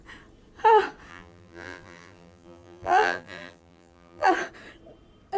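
A woman sobbing: about five short, separate cries roughly a second apart, with near silence between them.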